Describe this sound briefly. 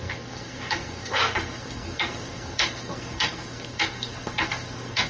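Small screw being turned with a precision screwdriver into a plastic model part.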